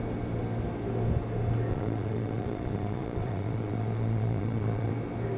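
Steady low machine hum that breaks off briefly twice.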